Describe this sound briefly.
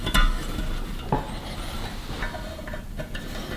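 Light metallic clicks and clinks of engine parts and hand tools being handled.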